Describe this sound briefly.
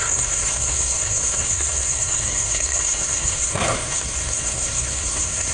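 Night insects chirring steadily in a high pitch.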